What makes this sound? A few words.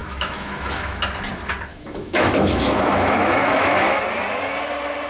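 lathe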